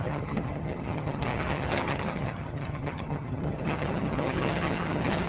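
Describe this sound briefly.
Inverted steel roller coaster train running on its track, with the roar of its wheels and rushing wind on the mounted camera.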